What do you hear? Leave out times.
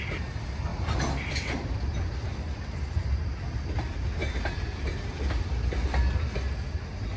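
Freight train of tank cars rolling past in a steady low rumble, with the wheels clicking irregularly over rail joints.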